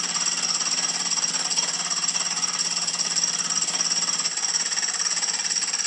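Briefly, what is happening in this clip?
Benchtop milling machine running with a boring head spinning, taking a boring cut across the curved saddle of a model traction engine's cylinder block so that it will sit on the boiler. It gives a steady motor hum and high whine under the noise of the cutter on the metal.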